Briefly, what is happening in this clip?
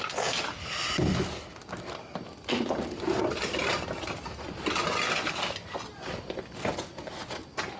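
Hard objects clattering and clinking as they are handled, an irregular run of knocks.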